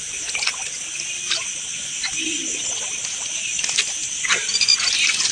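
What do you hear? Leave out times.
Steady high chirring of night insects such as crickets, with a few sharp splashes and knocks in shallow water.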